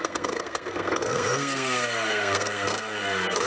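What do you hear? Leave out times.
Two-stroke crossmoped engine, with its exhaust restrictor plug pulled, idling and revved in a series of quick blips, each rising in pitch and falling back to idle.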